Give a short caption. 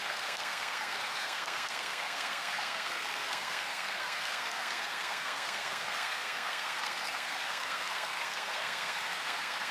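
Steady water noise: an even hiss of rain or rushing water at a constant level, with no single splashes or other sounds standing out.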